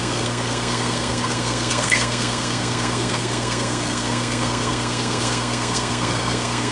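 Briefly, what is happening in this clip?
Aquarium water circulation running steadily, with water trickling and splashing and a constant low pump hum. Two faint clicks late on.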